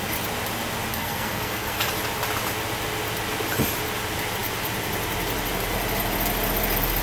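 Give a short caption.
Homemade single-coil DC motor: an enameled copper-wire coil spinning fast on its axle in bent-wire supports, the bare axle making and breaking contact with the metal holders. A steady noise with a few faint ticks, growing gradually louder as the coil speeds up with the magnet close.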